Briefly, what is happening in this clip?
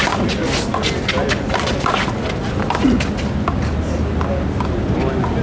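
A one-wall handball rally: a string of sharp smacks as the small rubber ball is struck by gloved hands and rebounds off the concrete wall and court.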